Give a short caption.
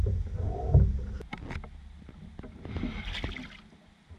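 Scattered knocks and clicks from handling gear and a small northern pike aboard a plastic fishing kayak, with water moving against the hull.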